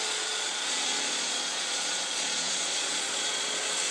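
Electric carving knife running steadily, its reciprocating blades sawing through a roll of paper towels.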